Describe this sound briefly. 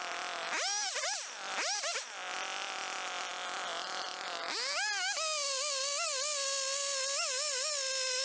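Two-stroke chainsaw cutting through a tree trunk at full throttle, its pitch sagging and recovering under load. It drops briefly toward idle several times.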